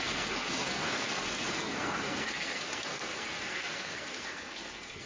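Steady rain falling on foliage and wet ground, a dense even hiss, fading out over the last three seconds.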